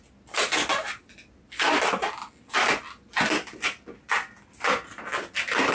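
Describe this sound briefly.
Latex twisting balloons rubbing and squeaking in the hands as they are twisted and worked, in quick, irregular bursts.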